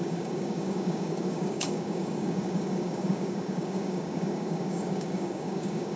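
Steady cabin drone inside an Airbus A320 taxiing on the ground, engines and cabin air running at low power, with one sharp click about one and a half seconds in.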